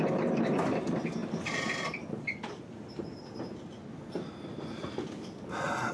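Metal lathe running while the tool cuts a chamfer on the edge of a splined bore. A loud, rattling cut for about the first second, then the lathe runs on with a quieter mechanical clatter, and a short rush of noise comes near the end.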